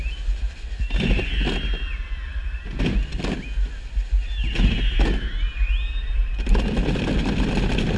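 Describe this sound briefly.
A big crowd of schoolchildren performing a recycled mascletà, a mock firecracker barrage made by popping and striking balloons, plastic bottles and boxes.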